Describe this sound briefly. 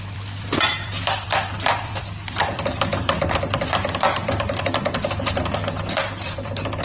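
A spatula stirring seafood and tomato sauce in a frying pan: irregular clacks and scrapes of the spatula against the pan over a sizzle from the cooking sauce.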